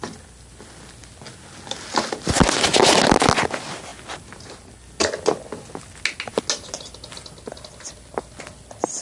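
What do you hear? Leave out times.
Handling noise.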